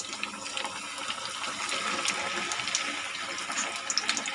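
Vermicelli-coated chicken kababs deep-frying in hot oil: a steady sizzle scattered with small crackles.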